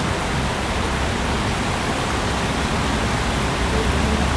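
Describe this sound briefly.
Steady rushing of the Tsavkisi-Tskali, a small river flowing over rocks and small cascades.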